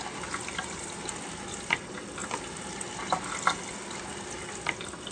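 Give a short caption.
Kitchen faucet spray running onto a cylindrical metal mesh vent filter and a sink basin, a steady hiss of water.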